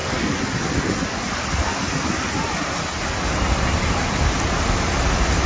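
Man-made waterfall in a pocket park rushing steadily, a dense even hiss of falling water that grows slightly louder toward the end.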